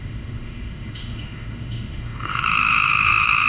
Soundscapes > Nature
Backyard Tree Frog May 13 2025 vTWO
A very nice surprise as I was going through this recording from a friend's backyard on a very pleasant, mildish-early spring day. A very vocal tree frog decided to "sing" out several times during the mid-morning. Now they are quite capable of producing a very loud call, but still, the loudness of this call-out has me thinking that the tree frog was very close to my recording set up. Recorded on May 13 2025 in Carbondale, a small town in southern Illinois using my Zoom F4 and one Lom UsiPro Omnidirectional microphone.
Field-recording, Frog, Nature, Naturesound